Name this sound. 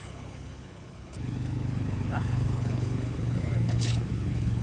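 vehicle engine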